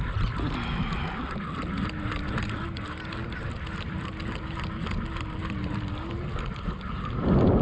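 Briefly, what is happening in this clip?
Wind buffeting the microphone.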